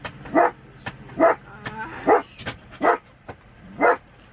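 German shepherd barking repeatedly, five sharp barks about one every second: alarm barking at someone outside the truck.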